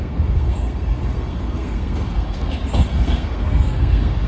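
Diesel locomotive approaching slowly from a distance, its engine a low steady rumble that grows a little louder near the end.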